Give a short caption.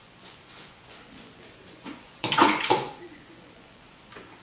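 Wet watercolour brush stroking back and forth across paper, laying a wash over wax-resist marks: soft, repeated brushing strokes.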